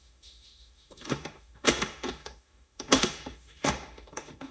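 A series of short, sharp clicks and knocks, about six over three seconds after a quiet first second. They come from handling a switched-off Sunbeam stand mixer, its motor silent and its beaters raised over a stainless steel bowl.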